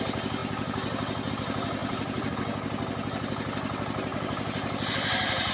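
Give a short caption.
Homemade engine-driven circular table saw ripping a teak log lengthwise, the engine running steadily under the cut.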